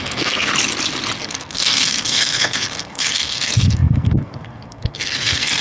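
Thin plastic bag crinkling and rustling as bell peppers are pulled out of it, breaking off for about a second a little past the middle before starting again.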